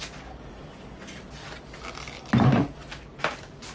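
A plastic blender jar set down on a table with a single thump about two and a half seconds in, followed by a lighter knock.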